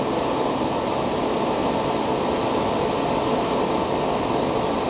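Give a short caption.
3D-printed model gas-turbine jet engine running steadily at about 1 bar fuel pressure: a constant rush of air with a steady high whine, holding the same speed throughout.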